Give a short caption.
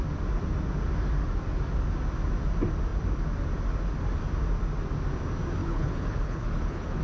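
New York City subway car heard from inside, running with a steady, loud rumble.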